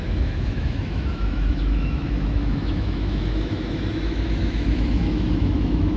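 Steady low rumble of motor vehicle traffic, with a faint engine hum from about one and a half seconds in.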